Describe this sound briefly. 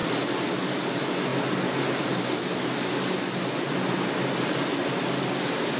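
Steady hiss of compressed air through a gravity-feed spray gun applying automotive paint, over the even rush of paint-booth ventilation with a faint low hum.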